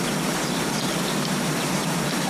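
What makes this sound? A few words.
ambience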